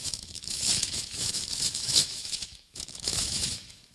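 Clear plastic bag crinkling and rustling as a loaf of bread is taken out of it, close to a handheld microphone. The crackling breaks off briefly just before three seconds in, then goes on for most of another second.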